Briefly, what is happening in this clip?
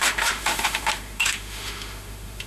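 Screwdriver turning the spring-loaded mounting screws of a CPU cooler, making rapid clicking in bursts with short pauses between them.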